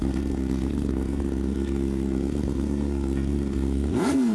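BMW S1000RR's 999 cc inline-four idling steadily through an aftermarket exhaust, then a short throttle blip about four seconds in, the pitch rising and falling back to idle.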